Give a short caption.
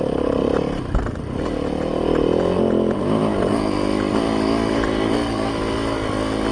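Yamaha YZ dirt bike engine under way, its pitch climbing and dropping again and again as the rider works the throttle through the gears.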